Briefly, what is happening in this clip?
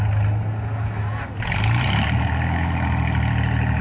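Doodlebug pulling vehicle's engine running loud and steady.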